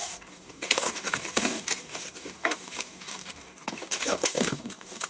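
Handling noise from plastic battery chargers and their power cords being moved about on a wooden floor: irregular rustles, scrapes and light knocks, bunched about half a second in and again about three and a half seconds in.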